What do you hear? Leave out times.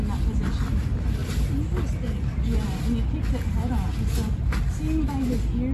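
Plastic tarp crinkling and rustling in irregular bursts as it is handled and lifted against a horse, with a quiet voice speaking underneath.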